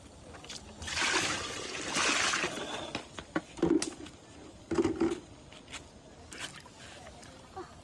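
Metal ladle stirring a large aluminium pot of tomato stew: liquid swishing and sloshing for a couple of seconds, then a few sharp clinks of the ladle against the pot, the loudest about three and a half seconds in.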